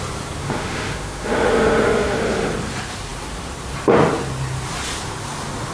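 A woman's slow, audible breath about one and a half seconds in, held in a yoga stretch, then a single short knock about four seconds in as she shifts on the mat.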